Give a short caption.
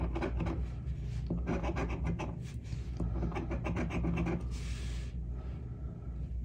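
A coin-style scratcher scraping the latex coating off a paper scratch-off lottery ticket in runs of quick, short strokes, with a few sharp clicks along the way.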